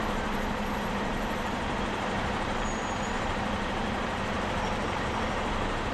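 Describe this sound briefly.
Steady running noise of a car being driven, tyre and engine noise with a constant low hum and no sudden events.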